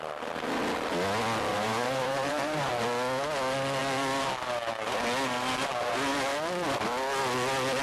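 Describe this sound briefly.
Motocross dirt bike engine heard up close from on board, revving hard, its pitch rising and falling again and again with throttle and gear changes through corners and jumps.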